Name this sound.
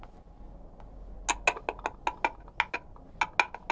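clicks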